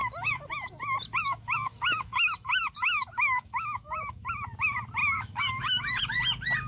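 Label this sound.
puppy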